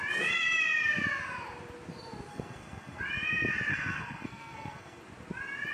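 Two cats in a standoff yowling at each other: long, drawn-out wails that rise and then fall in pitch, three of them one after another, the last one still going at the end.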